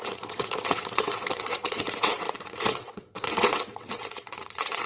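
Plastic bag of dried fusilli pasta crinkling under the hands, a dense continuous crackle with a brief pause about three seconds in.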